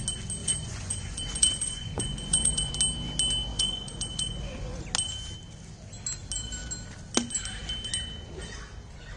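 Small metal bell or chime ringing and jangling over and over, with sharp clicks as it is shaken, busiest in the first half and sparser toward the end.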